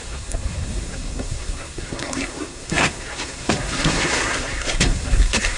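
Wind rumbling on the microphone and sea swell moving against a small open boat, with a few sharp knocks scattered through.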